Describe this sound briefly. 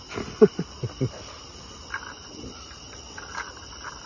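Crickets chirping steadily in a high continuous trill.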